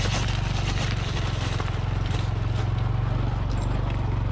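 Honda Trail 125's air-cooled single-cylinder four-stroke engine running at a steady, unchanging pitch, with scattered clicks over it.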